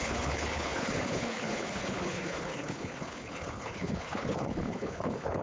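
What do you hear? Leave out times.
A machine's engine running under a loud rushing noise.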